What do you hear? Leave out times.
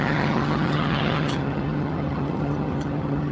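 Flatbed tow truck's engine idling with a steady hum.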